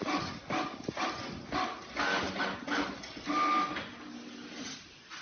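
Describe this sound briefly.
Inkjet all-in-one printer printing a page: a run of short whirring and clacking bursts from its carriage and paper-feed motors, some with a brief whine, sneeze-like in their stop-start rhythm.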